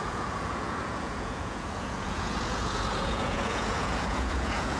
Soundscapes > Urban
ROUNDABOUT ALMASSORA SPAIN
This audio contains sounds that were recorded at a roundabout containing different kinds of vehicles in a small town in Spain called Almassora.
ROAD, AFTERNOON, MOTOCYCLES, TRAFFIC, CAR